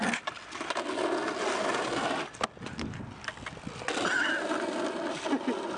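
Skateboard wheels rolling on smooth concrete, with several sharp clacks of the wooden deck hitting the ground during attempts at a fakie big heel flip. The loudest clack comes about two and a half seconds in.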